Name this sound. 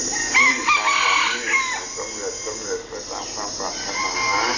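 rooster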